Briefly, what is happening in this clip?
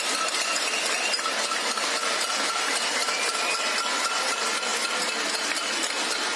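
Many people on the surrounding balconies and rooftops clapping and banging things together in a dense, unbroken clatter.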